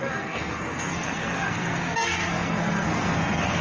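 Street traffic noise: a motor vehicle's engine running steadily, with a short horn toot a little over two seconds in, and background voices.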